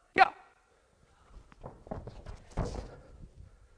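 A brief shout, then hands and feet thudding and scuffing on a tumbling mat as a gymnast skips into a cartwheel and lands, loudest about three seconds in.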